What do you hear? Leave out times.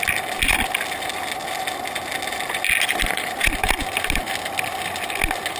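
Underwater sound picked up through a GoPro's waterproof housing: a steady faint hum with irregular clusters of sharp clicks and knocks.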